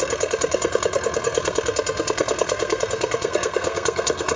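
Fishing boat's inboard engine running at a steady speed, with a fast even beat of about a dozen pulses a second.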